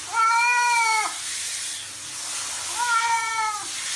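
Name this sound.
cat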